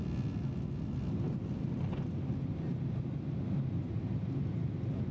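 Boeing 737-800's CFM56-7B turbofan engines at takeoff thrust, heard from the cabin over the wing: a loud, steady, deep rumble as the airliner lifts off and climbs.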